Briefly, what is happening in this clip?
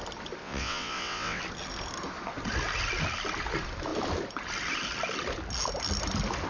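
Wind buffeting the microphone and waves splashing against a small boat's hull on open, choppy sea. A low rumble runs throughout.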